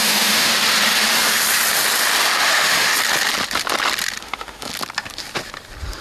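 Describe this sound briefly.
Mixed cover crop seed (grains, winter peas, clover and rapeseed) poured from a bag into a plastic five-gallon bucket.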